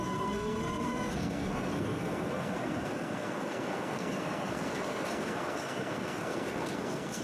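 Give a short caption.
Tram running along the track, heard from inside the passenger car: a steady rumble and rattle of steel wheels on rails.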